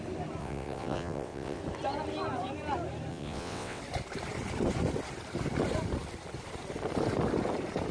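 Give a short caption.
A boat engine running steadily, with people talking.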